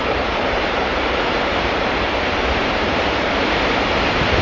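Freight train of tank wagons hauled by an electric locomotive rolling past, a steady rushing rumble of wheels on rail that slowly grows louder, with a few low thumps near the end.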